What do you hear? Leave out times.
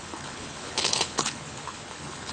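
Dachshund chewing and gnawing on a frayed rope toy.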